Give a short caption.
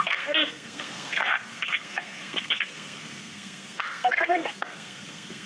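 A woman's voice on a mobile phone call played through the handset's speaker, thin and tinny.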